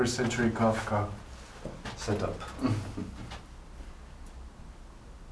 Maribor, Kibla - things on walls
Maribor, Slovenia, 18 November, 17:59